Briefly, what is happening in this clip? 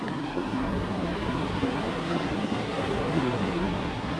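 Small sea waves breaking and washing over sand and boulders at the shoreline: a steady rush of surf that swells louder with each incoming wave.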